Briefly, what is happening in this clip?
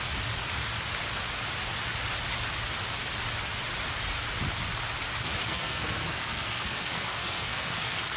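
Heavy rain falling steadily onto open, flooded water, a dense even hiss.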